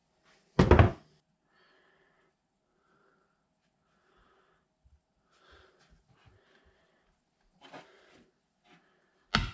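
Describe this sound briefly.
A hammer driving nails into 1x4 wooden boards.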